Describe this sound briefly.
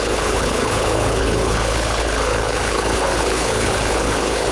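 Eurocopter EC135 twin-turbine rescue helicopter lifting off and climbing overhead: steady turbine whine and rotor noise.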